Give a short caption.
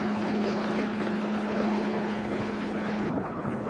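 A tug's diesel engine running steadily, a constant low hum over a rushing noise.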